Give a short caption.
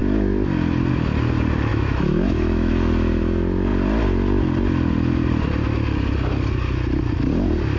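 Husaberg FX450 dirt bike's single-cylinder four-stroke engine being ridden along a trail, its pitch rising and falling over and over as the throttle is opened and closed.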